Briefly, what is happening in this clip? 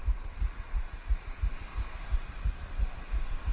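Low, rapid thumping rumble of wind buffeting the microphone of a handlebar-mounted action camera on a moving bicycle.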